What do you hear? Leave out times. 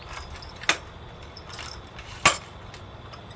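Scattered clicks and clacks of a lightweight camera tripod being set up, its legs pulled out and locked, at irregular intervals with a few sharper knocks.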